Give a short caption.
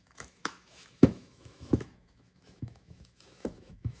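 Paper bills and cash envelopes being handled: rustling and crinkling, with a few sharp taps.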